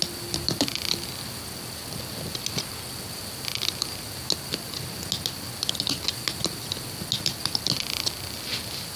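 Loom hook and rubber bands lightly clicking and snapping against the plastic pegs of a rubber-band loom as the bottom bands are looped over, in irregular clicks with a few quick clusters.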